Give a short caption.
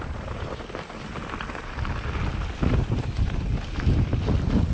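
Wind buffeting the microphone of a mountain bike riding fast down a dirt forest trail, with tyres crunching over dirt and stones and the bike rattling in many short clicks.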